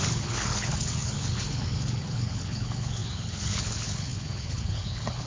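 Steady low rumble and hiss of outdoor background noise, with a few faint rustles in dry leaf litter.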